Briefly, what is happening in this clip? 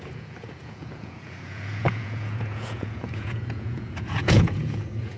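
Inside a car: a click.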